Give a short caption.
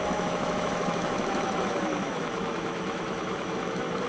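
Engine idling.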